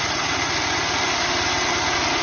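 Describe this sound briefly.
Walk-behind two-wheel hand tractor's single-cylinder diesel engine running steadily while it mows undergrowth, growing steadily louder as it draws near.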